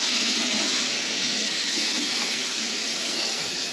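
Bathroom sink tap running steadily, water pouring into the basin.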